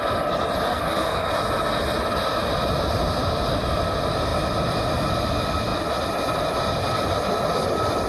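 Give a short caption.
Two F-35s' Pratt & Whitney F135 turbofan engines running, a steady whine of several tones over a loud rumble.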